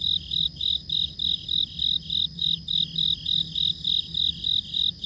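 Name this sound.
cricket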